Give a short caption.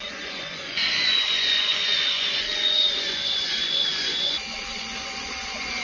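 Small power tool running with a high-pitched motor whine that sags slowly in pitch as it works under load.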